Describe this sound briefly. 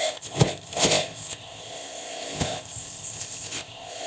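Electric drill running slowly as a screwdriver, driving a short self-tapping screw through a metal clip into a PVC window frame: a steady low motor hum with several sharp clicks along the way.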